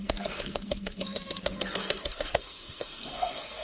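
Computer keyboard typing: a quick, even run of keystrokes, about six a second, that stops about two and a half seconds in.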